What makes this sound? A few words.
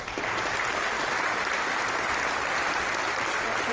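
applause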